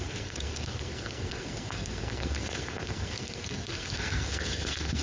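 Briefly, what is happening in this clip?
A puppy gnawing and chewing a dental chew stick: faint, irregular clicks and crunches of teeth on the stick.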